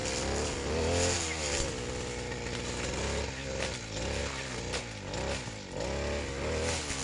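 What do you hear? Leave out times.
Backpack brush cutter's small engine running under load while cutting undergrowth.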